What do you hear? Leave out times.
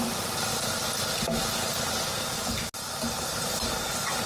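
Breadcrumbed potato balls deep-frying in a pot of hot oil, a steady sizzle, with the slotted metal skimmer clicking against the pot now and then as the balls are turned and lifted out.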